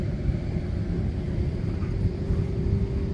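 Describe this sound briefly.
Outdoor airfield background noise: a steady low rumble with a constant droning hum running through it.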